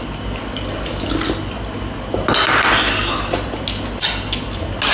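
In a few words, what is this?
cutlery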